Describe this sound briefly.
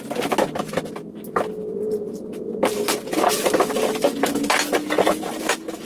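A cardboard box and styrofoam packing blocks being handled: irregular scraping, rustling and squeaking of foam against cardboard.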